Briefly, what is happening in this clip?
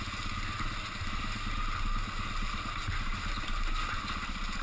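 KTM off-road motorcycle engine running and revving up and down as the bike is ridden over a rough, wet trail.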